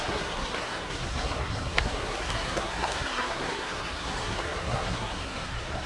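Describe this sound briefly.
Wind buffeting the microphone in uneven low rumbles over a steady hiss.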